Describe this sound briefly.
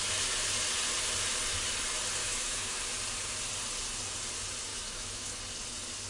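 Washed, soaked basmati rice sizzling in hot oil with sautéed onions in a pressure cooker.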